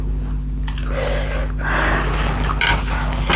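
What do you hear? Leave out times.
Close-up chewing of soft, spicy instant noodles.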